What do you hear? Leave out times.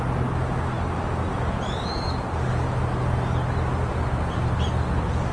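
Outdoor river ambience: a steady low hum with wind and water noise.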